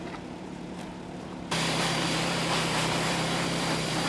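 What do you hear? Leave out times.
A steady motor hum.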